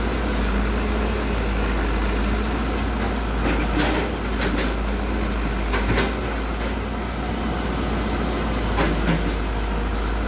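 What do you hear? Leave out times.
Hydraulic excavator's diesel engine running steadily under load, with sharp knocks and clanks now and then as the machine works.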